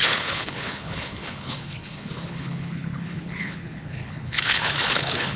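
Chunks of dry sand-cement crumbled and broken in the hands: gritty crunching and grains falling, loudest just after the start and again about four and a half seconds in. A steady low hum runs underneath.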